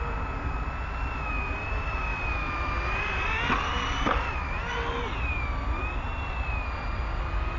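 Electric Blade 120 SR micro RC helicopter flying, its motor and rotor whine wavering up and down in pitch as the throttle changes. A steady low rumble runs underneath, and two short clicks come about three and a half seconds in.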